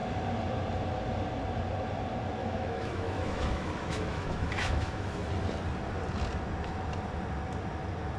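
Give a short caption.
Diesel air heater in its cool-down after being switched off: the blower fan runs on with a steady whirring noise and a constant hum, and the fuel pump has stopped.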